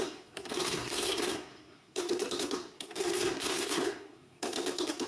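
Everest Plurima Manuale adding-listing machine, made by Serio around 1960–65: its number keys are pressed and its hand crank pulled, and the mechanism clatters as it prints each number and adds it to the register. The clattering comes in three bursts of rapid clicking.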